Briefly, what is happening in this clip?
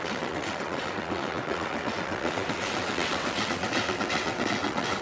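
A JS-class 2-8-2 steam locomotive hauling a long freight train approaches and passes.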